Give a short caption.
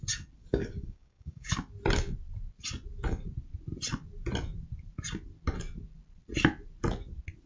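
Trading cards being flipped through by hand from a just-opened booster pack.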